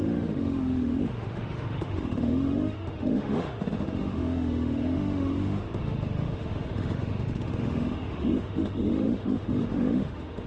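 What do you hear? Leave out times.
Dirt bike engine revving up and down in quick bursts as it is ridden over rough ground.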